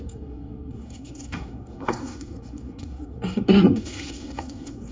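A woman coughing briefly, about three and a half seconds in.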